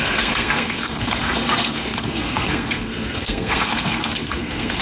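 Gloved hands squishing and turning marinated turkey necks in a stainless steel bowl: faint wet squelches with scattered soft clicks.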